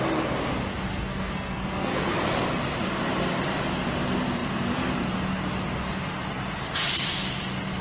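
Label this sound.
box truck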